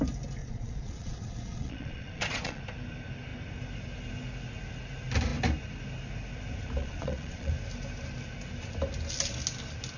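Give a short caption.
Egg-dipped bread slices sizzling in hot oil in a wok, with occasional knocks and scrapes of a spatula against the pan as the slices are turned.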